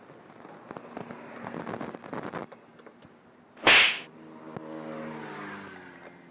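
Clicks and scraping of hand work on a plastic car tail-light housing with a screwdriver, then a brief, very loud burst of noise about four seconds in, followed by a passing motor vehicle's engine whose pitch falls gently as it goes by.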